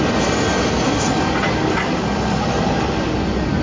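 Diesel engine of a Wolf WE75L 8-ton wheeled excavator running steadily as the upper body swings round, with a few light clicks, the sharpest about two seconds in.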